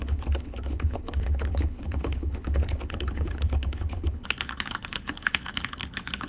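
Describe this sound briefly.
Typing on a series of stock keyboards, one after another.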